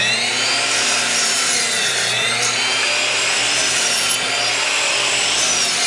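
Electric miter saw running and cutting wood: the motor whines up to speed at the start, and its pitch dips twice as the blade bites into the boards.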